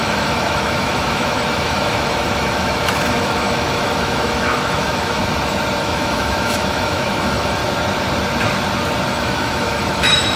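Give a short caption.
CNC router's axis drive motors running with a steady whine as the machine homes its axes.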